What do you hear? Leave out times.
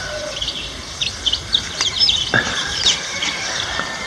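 Chickens clucking, with small birds chirping in quick short calls.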